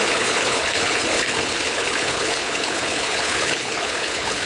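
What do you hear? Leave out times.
Heavy rain falling steadily, an even hiss of water.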